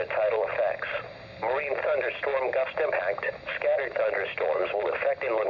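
Continuous speech: a NOAA Weather Radio broadcast voice reading the hazardous weather outlook, heard through a weather radio's small speaker with a thin, narrow-band sound and a brief pause between phrases about a second in.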